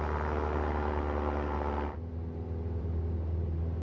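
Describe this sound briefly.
Small single-engine propeller plane's engine droning steadily in flight.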